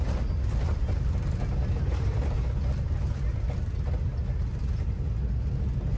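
Tour bus driving down an unpaved mountain road, heard from inside: a steady, heavy low rumble of engine and tyres on the rough surface, with some rattling.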